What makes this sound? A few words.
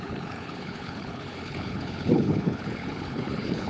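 tractor engine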